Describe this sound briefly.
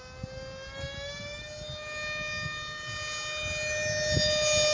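Ducted fans of a giant-scale radio-controlled Boeing 737-300 model whining in a low flyby.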